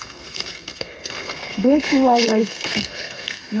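Leaves and stems rustling, with a few sharp snaps, as nettle leaves are picked by hand in thick undergrowth. A short voiced sound from a woman comes about halfway through.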